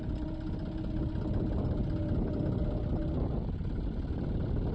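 Diesel engines of two John Deere tractors hitched together, running steadily. A steady tone rides over the engine noise for about the first three seconds, then stops.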